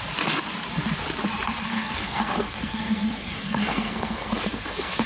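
Outdoor forest ambience: a steady high-pitched drone, with a few sharp clicks and rustles about a half and one and a half seconds in.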